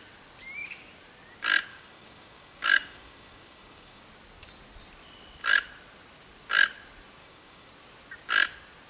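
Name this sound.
toucan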